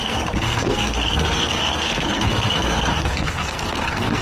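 Live steam 32 mm gauge model tram locomotive hissing steam steadily, with a few sharp knocks as it is handled; the hiss fades about three seconds in.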